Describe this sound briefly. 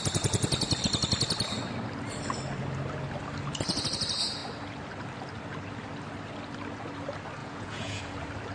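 Cililin Sumatra songbird singing.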